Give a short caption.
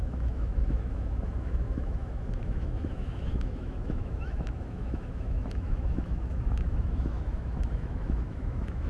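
Outdoor street ambience: a steady low rumble of road traffic, with no single sound standing out.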